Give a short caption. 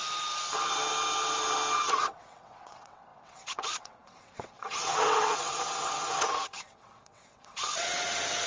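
Cordless drill boring holes through a PVC pipe cap, run in four short bursts of steady motor whine.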